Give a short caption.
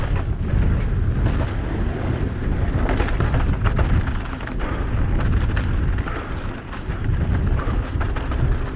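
Downhill mountain bike ridden fast down a dirt trail: wind buffets the microphone in a heavy, gusting rumble, over tyre noise on the dirt and frequent short clatters and knocks as the bike hits bumps.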